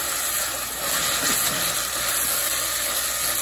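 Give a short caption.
Onions and whole garlic cloves sizzling as they sauté in a pan.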